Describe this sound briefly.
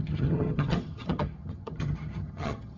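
A front mount intercooler being worked up into the car's front end, rubbing and knocking against the surrounding bodywork and brackets as it is pushed into place.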